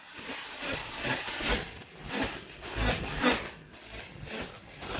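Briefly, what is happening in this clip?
Rustling, buffeting noise on the microphone in uneven surges, with several low thumps.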